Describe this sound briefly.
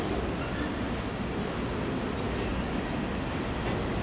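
Empty coal cars of a freight train rolling past, their steel wheels rumbling steadily on the rails, with two brief faint wheel squeals.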